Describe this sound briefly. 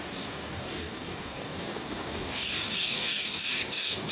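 Countryside insects singing.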